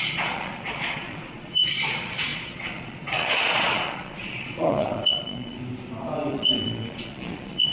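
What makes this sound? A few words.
touchscreen beep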